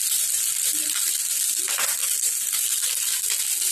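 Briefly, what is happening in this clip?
Fried rice and instant noodles sizzling steadily in a hot wok, with a few light clicks.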